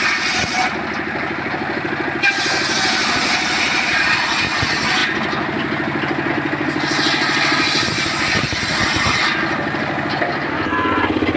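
Homemade table circular saw driven by a single-cylinder stationary engine, ripping teak planks: the engine runs steadily throughout, and the blade's hissing rasp rises three times as it cuts through the wood. A short pitched whine sounds near the end.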